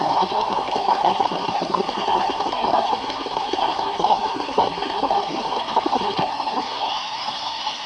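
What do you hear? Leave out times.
A scuba diver breathing through a regulator, heard faintly underwater.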